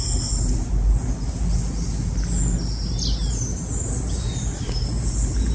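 Insects trilling in a steady high band, with a few short falling bird chirps about two and a half seconds in, over a low rumble.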